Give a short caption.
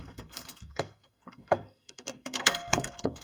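Irregular knocks, clicks and thumps of metal fittings being handled and shifted by hand, mixed with handling noise from the handheld camera.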